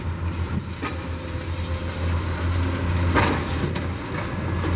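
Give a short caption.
Diesel engines of Kobelco and Hitachi demolition excavators running steadily while their attachments break apart brick and concrete, with rubble crunching and clattering down.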